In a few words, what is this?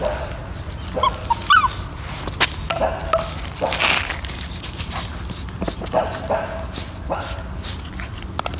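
dog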